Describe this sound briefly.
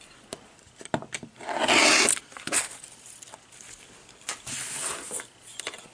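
Rustling of trimmed strips of fabric with half-square-triangle paper stitched to them, lifted and cleared off a cutting mat, in three short bursts with a few light clicks and taps in between.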